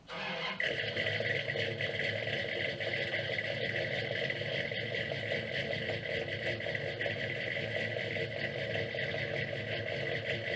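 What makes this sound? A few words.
car engine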